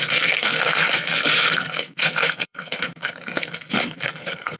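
Clear plastic bag crinkling as hands rummage through the small plastic packets of diamond-painting drills inside it. Steady rustling for about the first two seconds, then separate crackles, the loudest about four seconds in.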